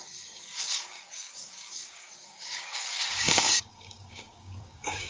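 Compressed air from an air-compressor blow gun hissing into a camper furnace to blow out debris, varying in strength. It stops abruptly about three and a half seconds in, leaving a faint low rumble and a few light clicks.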